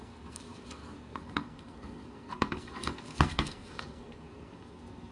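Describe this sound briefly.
Light scattered clicks and knocks of a Saito FA-82 model engine's metal parts being turned over and handled in gloved hands.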